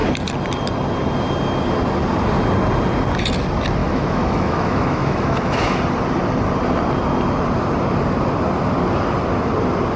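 Steady loud rumble and hiss of an underground metro platform, with a metro train at the track.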